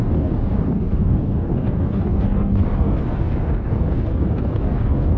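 Storm-force wind buffeting the camera's microphone, a loud, continuous rumbling noise with no letup.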